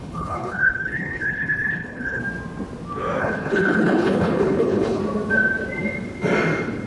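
A person whistling a run of short held notes that step up and down in pitch. Audience noise swells under the whistling in the middle, and there is a brief loud burst near the end.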